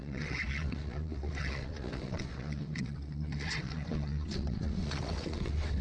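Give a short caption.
Low steady hum of a boat motor under wind on the microphone, with scattered small clicks and scrapes from a spinning rod and reel as a small fish is reeled in to the boat.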